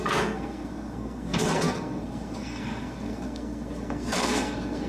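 Wire oven rack and baking pan scraping as they are slid into an open oven: three short sliding scrapes, the first two about a second apart and the third near the end.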